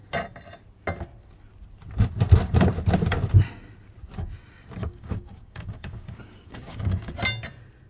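Metal clinks, knocks and scrapes of a pressure washer pump being wiggled and worked off the engine's keyed drive shaft, which is rusty and tight. The sharp taps come in irregular clusters, thickest in the first few seconds and again near the end.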